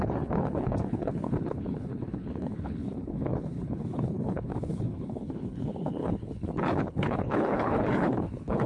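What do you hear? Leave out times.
Wind buffeting the microphone, over a faint, thin, high whine from the RQ-4B Global Hawk's turbofan engine as the drone rolls along the runway.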